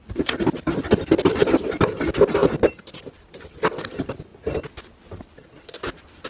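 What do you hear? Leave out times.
Scraping and scratching from hand work on a bare wooden floor.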